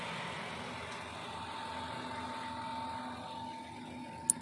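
Komatsu D85E-SS crawler bulldozer's diesel engine running steadily, with two sharp clicks near the end.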